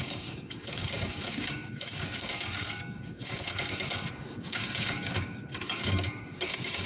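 A stiff brush scrubbing back and forth in repeated strokes, about one a second, with short pauses between them.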